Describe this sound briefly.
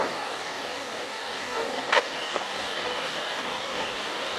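JCB JS205SC excavator working at a distance: a steady diesel engine and hydraulic drone, broken by three sharp knocks spread through it.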